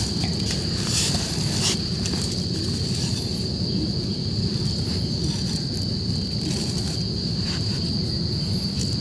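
An insect, cricket-like, trilling steadily at one high pitch, over faint rustles and scrapes of a hand and a stick working through dry leaves and soil.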